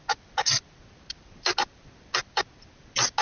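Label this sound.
spatula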